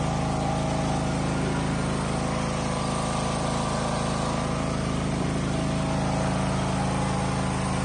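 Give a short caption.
John Deere LA115 riding lawn mower's engine running steadily.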